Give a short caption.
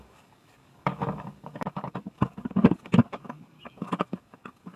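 Irregular knocks, clicks and scrapes as a small electric motor and its bolts are handled and set onto the base of an upturned plastic bucket.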